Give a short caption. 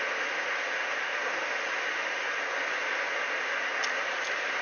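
Steady road and engine noise inside a moving car's cabin, holding an even level at a steady cruising speed.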